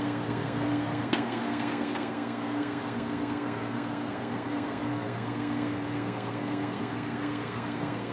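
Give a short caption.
Steady machine hum, a constant low drone with an even mechanical rush.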